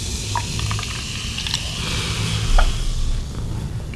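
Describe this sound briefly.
Carbonated energy drink poured from an aluminium can into a drinking glass.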